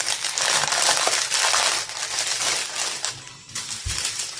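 Small plastic bags of diamond-painting drills crinkling as they are handled, with a short lull about three and a half seconds in.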